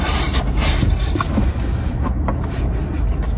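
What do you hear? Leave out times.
Foam takeout clamshell being handled and tilted, giving scattered small scrapes, rubs and clicks over a steady low rumble.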